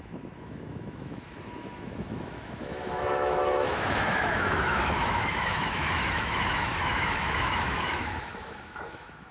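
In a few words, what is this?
passenger train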